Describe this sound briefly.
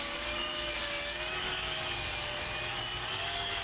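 Makita cordless power head driving its blower attachment.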